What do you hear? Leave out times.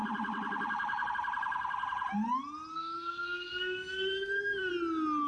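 Police siren.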